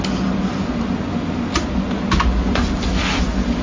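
Computer keyboard keys clicking a few scattered times, with a short scratchy rustle about three seconds in.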